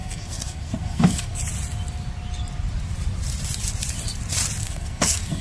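Power tiller's single-cylinder diesel engine running under load, pulling a loaded trolley: a steady low rumble, with a few short knocks.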